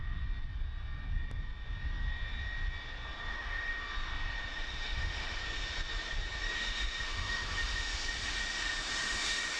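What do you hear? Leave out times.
Lockheed C-5 Galaxy's four turbofan engines passing low overhead on approach: a loud high whine over a deep rumble.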